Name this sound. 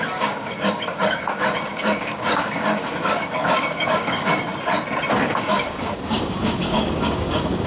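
steam locomotive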